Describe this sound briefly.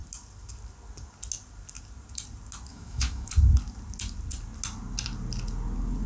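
Kitten chewing and smacking on soft wet food from a plate.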